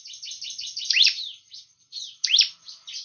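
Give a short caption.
Bar-winged prinia (ciblek) calling.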